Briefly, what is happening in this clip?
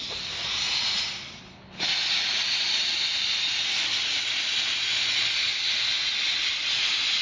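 Plasma cutter cutting through the sheet-steel fender of a 1981 Honda Civic: a loud, steady hiss from the arc and air jet.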